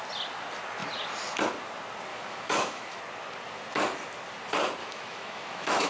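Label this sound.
axe handle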